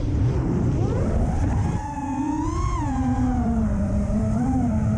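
Brushless motors of an FPV freestyle quadcopter whining. The pitch climbs sharply about a second in as the throttle is punched, then sweeps and dips with the throttle, over a rush of air.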